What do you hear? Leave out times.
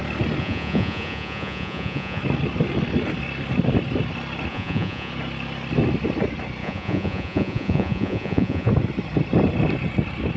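Motorbike engine running steadily while riding, with wind buffeting the microphone in irregular gusts.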